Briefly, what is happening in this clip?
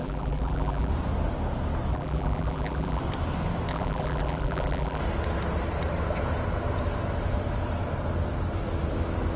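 Steady freeway traffic noise: a continuous low rumble of passing cars and trucks.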